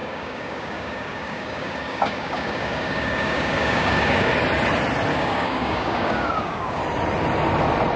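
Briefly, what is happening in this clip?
Chiltern Railways class 168 diesel multiple unit pulling away and passing close by: diesel engines running under power over the rumble of the wheels on the rails, with a few sharp clicks from the wheels.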